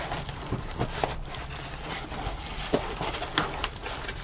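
Black anti-static bubble-wrap bag crinkling and crackling in irregular small clicks as the wrapped graphics card is handled and lifted out of its cardboard box.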